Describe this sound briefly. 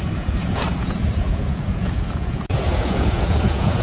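Steady rush of water spilling over a low-head dam, mixed with wind on the microphone.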